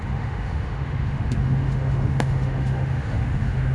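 A single sharp crack about two and a half seconds in: a wooden bat hitting the ball. Under it runs a steady low hum with faint voices.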